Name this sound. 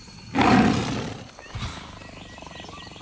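animal call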